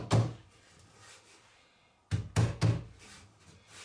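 Sharp knocks on a wooden workpiece: two quick knocks at the start, then three more about two seconds in, each about a third of a second apart.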